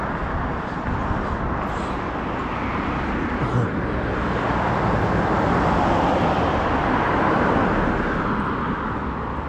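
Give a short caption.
Road traffic: vehicles passing one after another, each swelling and fading over a steady low rumble.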